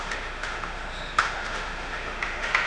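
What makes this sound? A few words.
crowd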